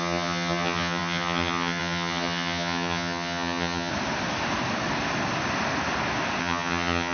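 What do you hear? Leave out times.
Ocean surf breaking and washing up the sand, a steady rushing hiss.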